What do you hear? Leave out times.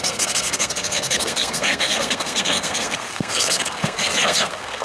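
Crayon scribbling on paper.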